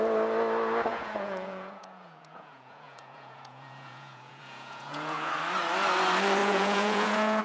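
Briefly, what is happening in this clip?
Renault Clio RS rally car's four-cylinder engine revving hard on a stage, its pitch climbing in long pulls and dropping at each gear change.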